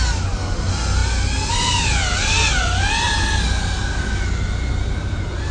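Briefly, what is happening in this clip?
FPV quadcopter's motors whining, the pitch swooping up and down again and again as the throttle is worked, over a steady low rumble.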